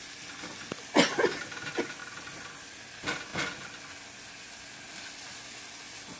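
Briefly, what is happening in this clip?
Sliced red onions sizzling gently in butter in a small saucepan, stirred with a silicone spatula that scrapes and taps against the pan.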